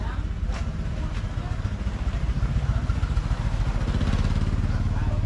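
A motorcycle engine running close by in the alley, its low putter growing louder from about one and a half seconds in, with voices faintly in the background.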